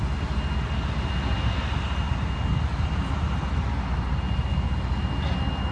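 Steady low rumble of idling vehicle engines and road traffic, with a faint thin high tone that comes and goes.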